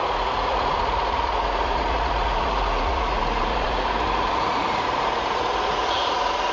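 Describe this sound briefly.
Radio-controlled model construction machinery running: a steady electric-motor and hydraulic-pump whine that slowly rises and falls in pitch over a low rumble.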